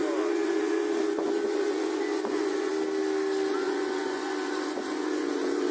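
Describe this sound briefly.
Motorboat's outboard motor running steadily at speed: a held whine over the rush of wind and water.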